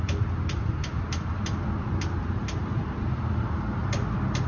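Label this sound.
grill igniter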